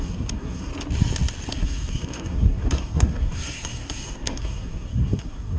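Trek Fuel EX mountain bike riding fast along a dirt singletrack: wind buffeting the action camera's microphone with a gusty rumble, tyres hissing over dirt and leaves, and scattered sharp clicks and rattles from the bike over bumps.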